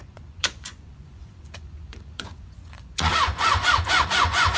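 Motorcycle electric starter cranking the engine over in a rapid, even churn of about five strokes a second. It begins about three and a half seconds in, after a few light clicks, and the engine does not catch. This is a first start attempt on a crash-damaged bike that has almost no oil.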